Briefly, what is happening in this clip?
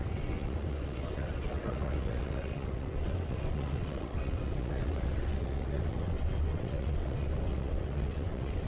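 Inside a moving R188 New York subway car: a steady rumble of wheels on rail and running gear.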